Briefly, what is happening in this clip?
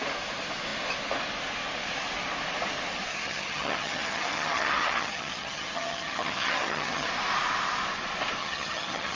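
SGS-class 0-6-0 steam goods locomotives working, with a steady hiss of steam and scattered clanks.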